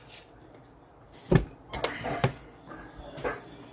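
Oracle cards being handled and set down on a wooden table: a few short taps and slaps of card stock, the sharpest about one and a half seconds in, then several lighter ones over the next two seconds.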